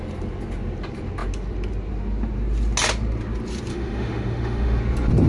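Small metal engine parts clicking and tapping as they are handled, with one sharper metallic clink about two and a half seconds in, over a low steady rumble.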